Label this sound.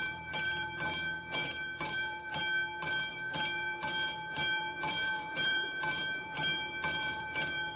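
crossing bell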